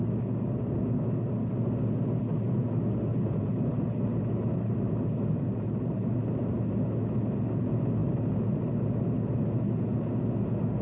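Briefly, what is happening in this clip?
Steady drone of a Pilatus PC-12's single Pratt & Whitney PT6A turboprop engine and propeller in cruise or descent, heard from inside the cabin, with a strong low hum under a rush of air.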